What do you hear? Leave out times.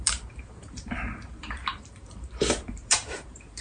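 Someone tasting jjamppong broth: a sip and chewing, with several short clicks and smacks spread through it.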